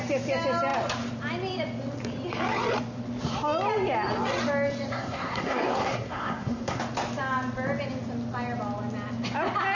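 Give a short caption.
Zucchini slices sizzling in a pan on a gas range over the steady hum of the range hood fan, while a utensil stirs in a metal mixing bowl.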